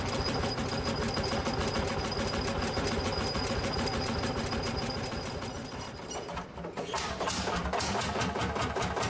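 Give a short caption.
Single-cylinder two-stroke hot-bulb tractor engine running with a fast, even exhaust beat.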